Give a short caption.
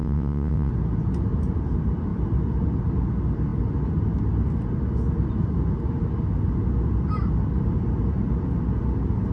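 Steady low rumble of engine and airflow noise heard inside the cabin of a Boeing 737 MAX 8 in flight, from its CFM LEAP-1B engines, with a faint steady hum running through it.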